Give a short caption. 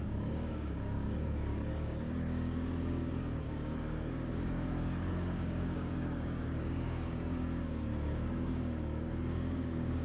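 Utility ATV engine running as the quad is ridden along a trail, its pitch wavering up and down with the throttle throughout.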